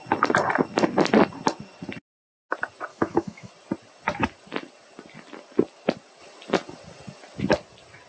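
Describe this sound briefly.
Dry leaf litter crackling and rustling as monkeys move about on it.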